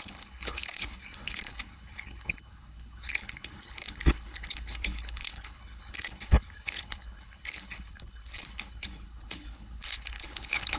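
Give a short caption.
Socket ratchet clicking in quick runs, over and over, as it is swung back and forth to turn a thread-cutting tool into a cylinder head bolt hole, with a couple of short pauses along the way.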